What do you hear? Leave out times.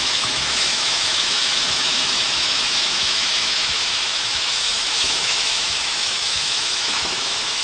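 Diced onions and minced garlic frying in hot oil in a stainless steel wok: a loud, steady sizzle.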